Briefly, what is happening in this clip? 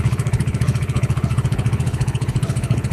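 Engine of a motorized outrigger boat (bangka) running steadily under way, a loud fast even pulse.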